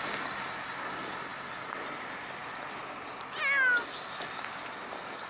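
Kitten meowing once, a short call about three and a half seconds in, its pitch wavering.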